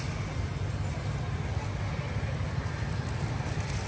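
Steady low rumble of street background noise, with no single distinct event standing out.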